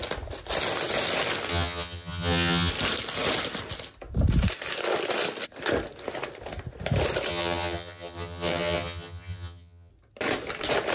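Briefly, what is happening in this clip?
Plastic packaging and a foil-lined insulated delivery bag crinkling and rustling as groceries are handled and taken out.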